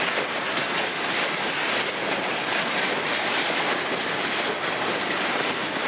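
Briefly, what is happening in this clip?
Freight train of tank cars and a covered hopper rolling past close by, its steel wheels rattling and clicking on the rails in a steady, unbroken noise.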